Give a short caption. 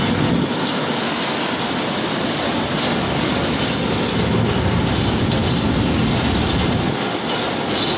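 A long rake of empty Network Rail engineering wagons rolling past on the rails. It is a steady, continuous noise of wagon wheels on the track, rising and falling a little in level as the wagons go by.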